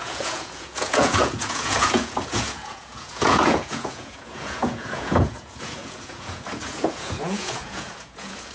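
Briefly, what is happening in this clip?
Unpacking noises: plastic wrap crinkling and cardboard packing and boxed parts rustling, shifting and knocking in irregular bursts.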